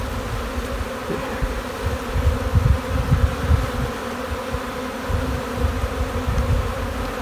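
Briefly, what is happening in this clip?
A colony of honey bees buzzing around an opened hive and a lifted frame, a faint steady hum, with uneven low rumbling underneath.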